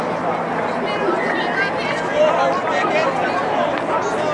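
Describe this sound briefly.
Many voices at once, players and sideline spectators chatting and calling out, with no clear words.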